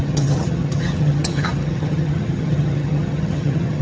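Metal spatula stirring and scraping tomato puree and onion masala in a black kadai, a few short scrapes in the first two seconds, over a steady low rumble.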